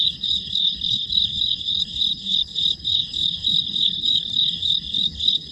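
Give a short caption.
Crickets chirping.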